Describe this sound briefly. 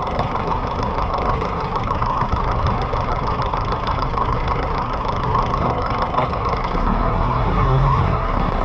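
Farm tractor's diesel engine running steadily under load while pulling a sowing implement across a field.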